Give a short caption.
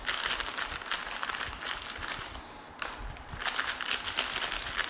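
Small wooden dowels and cabinet hardware handled and sorted by hand, a busy mix of light clicks, clatter and rustling in three spells with short pauses between.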